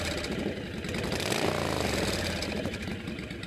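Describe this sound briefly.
2010 Honda Stateline's V-twin idling through Samson Warlord II Slasher pipes with the baffles in, a deep, throaty note.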